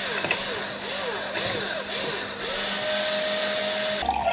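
Electric wine opener's motor whirring as it draws the cork, its pitch rising and falling and then holding steady before it cuts off about three and a half seconds in. Wine then glugs from the bottle into a glass.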